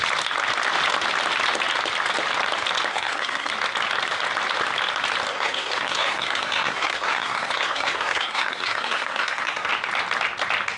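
Audience applauding, a dense, steady clapping that cuts off suddenly at the end.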